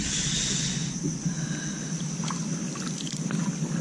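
Water lapping and trickling against a plastic fishing kayak's hull, with a few light clicks, the clearest about three and a half seconds in.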